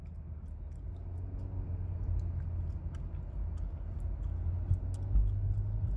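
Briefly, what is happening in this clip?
Hyundai Tucson heard from inside the cabin while driving slowly on snow: a steady low engine and road drone that climbs in pitch as it speeds up.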